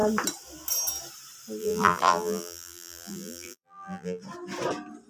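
Kitchen cookware noise: a pan being handled on a gas stove over a steady hiss, then, after a cut, clinks and knocks from a steel pot as a hand reaches into it.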